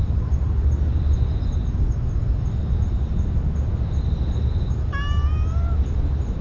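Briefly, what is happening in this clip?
A cat meowing in four short, rising calls.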